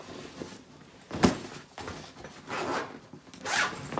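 Items being handled: rubbing and rasping of fabric and packaging in several short bursts, with a sharp knock about one and a half seconds in as something is set down.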